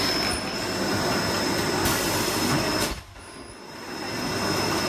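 Automated film-cutting machine running: a steady mechanical hum of its rollers and drives with a thin, high, steady whine. The noise drops off sharply about three seconds in and swells back up over the next second or so.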